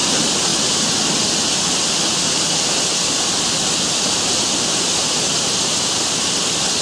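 A steady, even hiss with no distinct events and no thunder.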